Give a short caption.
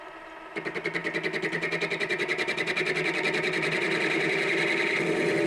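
Mini lathe running with its spindle up to speed.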